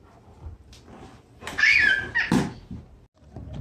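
A young child's short high-pitched squeal, bending up and down for about half a second around the middle, followed at once by a sharp thump.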